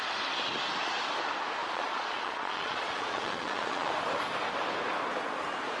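LNER A4 steam locomotive 4464 Bittern hissing steadily as steam blows out at its cylinders while it moves off slowly, its cylinder drain cocks open.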